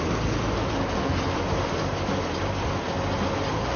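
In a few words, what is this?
truck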